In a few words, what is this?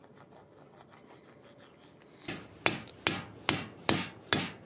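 mallet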